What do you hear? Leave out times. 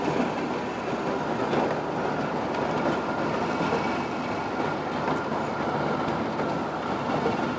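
Automatic CFL tube wiping and brushing machine running: a steady mechanical clatter of many small clicks over a constant hum.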